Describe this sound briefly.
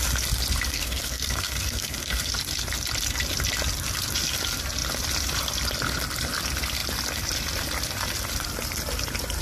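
Tilapia frying in hot cooking oil: a steady sizzle dotted with many small crackles and pops.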